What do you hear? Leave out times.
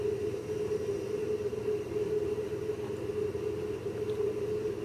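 A steady low hum, with a few light clicks of a metal spoon and wire whisk as batter is scraped off and spread.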